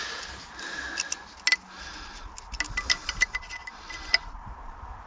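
Metal clicks and clinks of a wrench working the fittings on top of a two-cylinder engine: a couple of sharper clicks, then a quick run of about five light ticks a second for about a second and a half, ending in a louder click.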